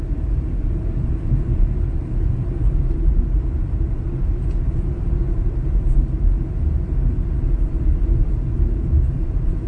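A car on the move: a steady low rumble of road and engine noise.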